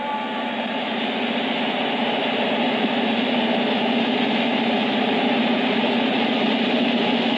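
Frisco diesel freight locomotives running as they approach, their engine sound a dense steady rumble that grows slightly louder as they near.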